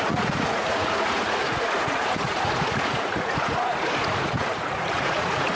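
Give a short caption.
Wind buffeting the microphone in uneven low gusts over a steady hiss of outdoor noise, with a few short faint calls.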